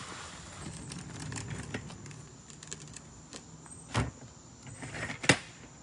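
DeWALT ToughSystem DS450 rolling tool box pulled along on its wheels, which rumble and rattle, then three sharp plastic clacks from the case and its telescoping handle as it is set down and handled, the second clack the loudest.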